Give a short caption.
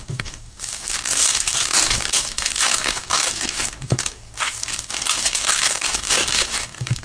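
Foil wrappers of Panini Unparalleled football card packs being torn open and crumpled by hand, in short crinkling bursts that come again and again.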